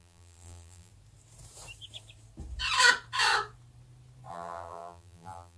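Chickens calling: two short, loud calls about two and a half seconds in, then three lower, longer clucking calls in the second half.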